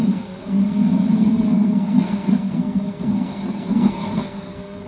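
BMW GS boxer-twin motorcycle engine running while riding on the road. Its pitch drops briefly at the start, then holds steady.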